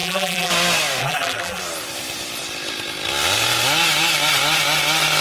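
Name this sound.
chainsaw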